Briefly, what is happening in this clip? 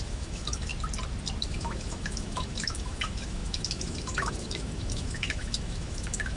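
Old gasoline dripping from a broken valve on an old generator into a drain pan of fuel.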